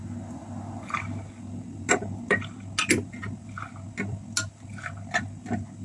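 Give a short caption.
Scattered light metallic clinks and clicks of a ladle against a stainless-steel pot as hot brine is scooped up, over a low steady hum.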